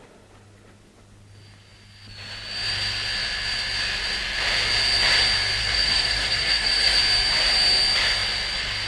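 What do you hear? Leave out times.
Steam locomotives.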